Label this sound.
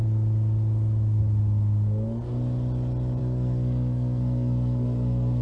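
car engine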